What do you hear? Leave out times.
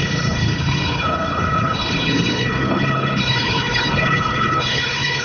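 Police car sirens sounding a two-tone wail that alternates between two notes, over engine and traffic noise.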